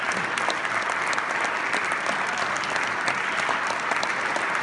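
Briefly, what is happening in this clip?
Audience applauding steadily: dense clapping at an even level.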